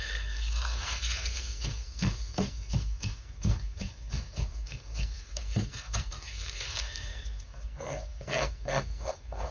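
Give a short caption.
Paintbrush scrubbing and scraping over rough watercolor paper to work in texture: faint, scratchy strokes that come in bunches, with scattered small clicks and taps between them.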